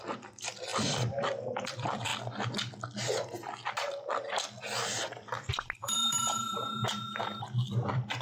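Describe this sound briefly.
Close-miked eating sounds: chewing and lip-smacking of rice, chicken and leafy greens, with fingers squishing rice and greens together.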